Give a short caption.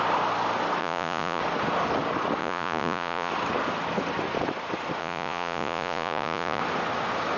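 Steady rush of wind and road noise from a moving vehicle, heard at its side window.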